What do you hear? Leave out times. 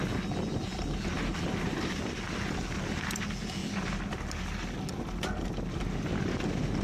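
Wind rushing over the camera microphone and the low rumble of a mountain bike rolling over a dirt trail, with a few sharp clicks and rattles from the bike and trail scattered through it.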